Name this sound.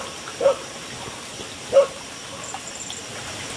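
dog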